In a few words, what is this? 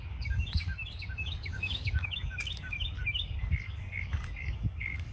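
bird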